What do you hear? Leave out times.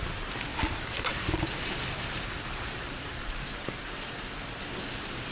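Heavy rain pouring steadily in a storm.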